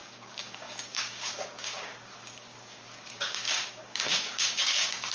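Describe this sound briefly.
A paper envelope being torn open and handled by small hands.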